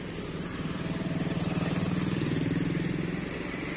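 Low engine drone of vehicles passing close by: a small box truck and then a Scania K360IB coach's diesel engine. It swells to its loudest about two seconds in and eases off slightly.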